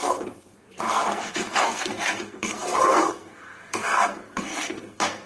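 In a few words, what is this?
spoon in pan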